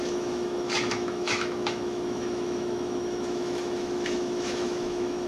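Wire whisk stirring flour into pancake batter in a glass Pyrex measuring bowl, with scattered clicks and scrapes of the wires against the glass, over a steady hum.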